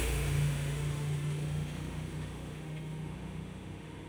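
A vehicle engine running with a steady low hum that slowly fades, cut off abruptly near the end.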